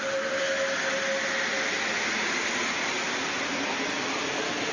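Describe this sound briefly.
Concarril NM-73 rubber-tyred metro train running past, with a steady hum of running noise and a traction-motor whine that rises in pitch as it picks up speed, easing off a little as the last car goes by.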